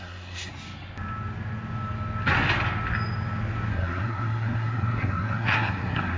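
Tracked excavator working: a steady low engine rumble that swells about a second in, with a thin high whine running over it. Two sharp knocks stand out, about two and a half and five and a half seconds in.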